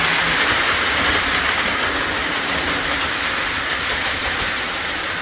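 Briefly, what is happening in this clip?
Postwar Lionel O gauge locomotive with a Pullmore motor running on three-rail track as the voltage is cranked up.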